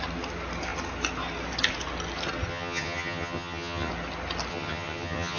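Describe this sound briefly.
Close-up eating and drinking sounds: scattered small mouth clicks and smacks as crispy fried food is chewed, and a swig of cola from a glass bottle, over a steady low hum.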